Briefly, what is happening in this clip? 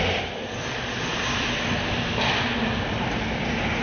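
Ice hockey being played: a steady rumble of skates on the ice under a low, constant rink hum, with a few sharp knocks of sticks and puck.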